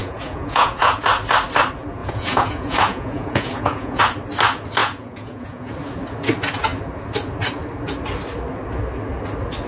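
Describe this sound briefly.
Kitchen knife chopping watermelon on a plastic cutting board: quick runs of knocks as the blade goes through the fruit and hits the board.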